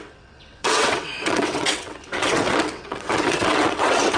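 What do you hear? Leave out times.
Heavy machete-style blade hacking into a portable jacuzzi pump's plastic housing.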